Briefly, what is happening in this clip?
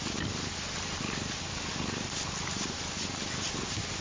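Domestic cat purring faintly and steadily while being stroked.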